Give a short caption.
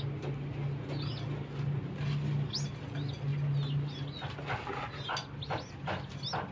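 Pigeon squabs squeaking in rapid, repeated short cheeps while being handled for leg-ringing. The cheeps come in bursts.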